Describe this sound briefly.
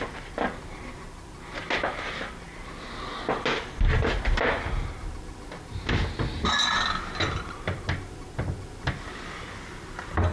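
A hotel-room cupboard being opened and its contents handled: scattered clicks and knocks.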